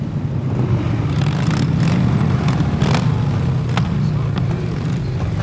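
A group of motorcycles riding up together, cruisers and a sport bike, their engines running with a steady low drone.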